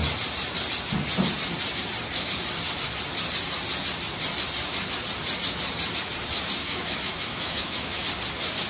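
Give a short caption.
Steady hissing, rattling noise of running workshop machinery that does not change.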